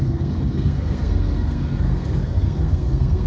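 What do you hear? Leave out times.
Steady low road and engine rumble of a car driving in slow traffic among motorbikes and other vehicles.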